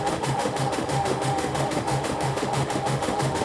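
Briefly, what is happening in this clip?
CNY E960 computerised embroidery machine stitching out a design in its hoop: a fast, even needle clatter over a steady motor hum, running without a break.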